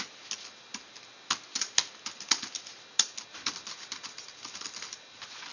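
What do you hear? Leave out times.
Fast typing on a laptop keyboard.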